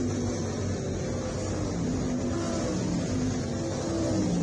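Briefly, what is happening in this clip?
Several race car engines running together on an oval track, their pitch rising and falling over and over as they accelerate down the straights and lift for the turns.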